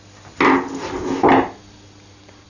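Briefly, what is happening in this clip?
Small screw being driven by hand with a Pozidriv screwdriver into a plastic block, a string of faint ticks as it turns.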